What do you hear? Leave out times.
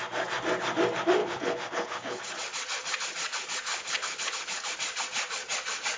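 Hand sanding with a grit-covered rod along the metal frame of a pocket knife.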